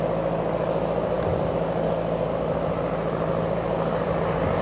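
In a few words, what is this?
tractor engine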